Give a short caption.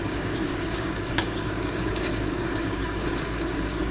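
Steady mechanical hum and hiss of kitchen background noise.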